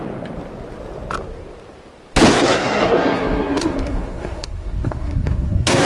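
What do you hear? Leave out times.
Four 12-gauge shotgun blasts from a Stoeger Uplander side-by-side cut down to 11-inch barrels.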